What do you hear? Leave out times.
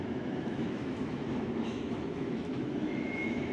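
R143 subway train running through a tunnel: a steady rumble of wheels on rail.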